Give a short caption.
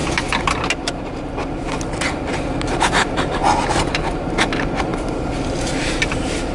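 Clicks, scrapes and jangling from things being handled close to the microphone inside a car, over a steady low hum of the car's cabin.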